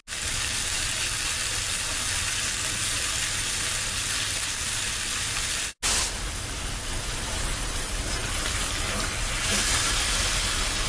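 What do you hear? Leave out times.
Chicken leg quarters sizzling in hot oil in a frying pan, a steady high hiss of pan-frying.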